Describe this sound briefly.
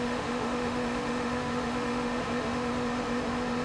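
An engine running steadily at a constant speed: a continuous hum made of several steady tones, with no revving or change in pitch.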